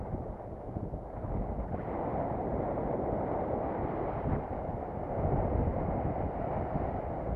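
Airflow in flight rushing over the camera microphone of a paraglider pilot: a dull, steady wind rush that swells and eases a little.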